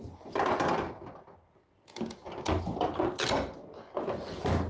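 Packaging and packed parts being handled as items are taken out of an electric breast pump's cardboard box: a series of rustles, scrapes and knocks, the loudest a little over three seconds in and near the end.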